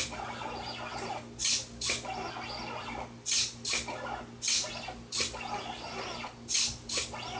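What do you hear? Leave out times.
4xiDraw pen plotter drawing.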